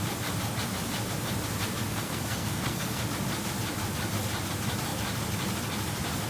FACTORY machines spray with workers - drone
Here is an ambient sound recorded in a tanning factory next to a spraying machine
ambient, noise, soundscape, spray, atmo, general-noise, drone